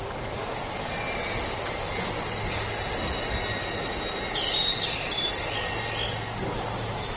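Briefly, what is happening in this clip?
A steady, high-pitched insect chorus.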